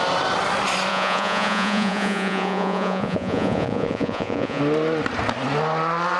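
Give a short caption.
Rally cars driving flat out on a gravel stage, one after another: each engine revs high, drops and climbs again through gear changes and lifts for corners. The sound breaks off abruptly several times as one car's pass gives way to the next.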